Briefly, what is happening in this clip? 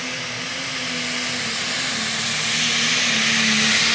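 Pro Stock pulling tractor's diesel engine running at full power as it hauls the weight-transfer sled down the track, growing steadily louder as it comes closer, with a thin high whistle above it.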